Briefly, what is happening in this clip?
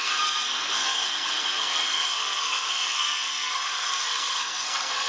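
Circular saw cutting through a reclaimed pallet board, running steadily under load as it is pushed along the cut.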